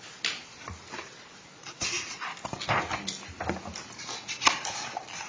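Courtroom room noise: scattered soft knocks and rustling of people moving and handling things, busier in the second half.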